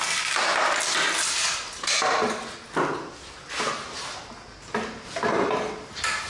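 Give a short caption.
Wooden shipping crate being pulled apart by hand: a string of short, irregular scraping and knocking noises from the wooden frame.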